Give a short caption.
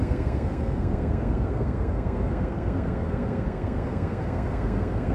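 Ocean surf washing steadily against the rock shelf, with wind rumbling on the microphone.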